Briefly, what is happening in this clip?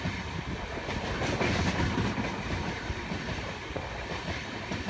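An oncoming train passing close on the next track.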